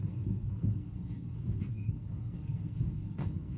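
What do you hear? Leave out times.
Inside the door vestibule of a CR300AF Fuxing high-speed train: the steady rumble and hum of the train running, with scattered sharp clicks and rattles.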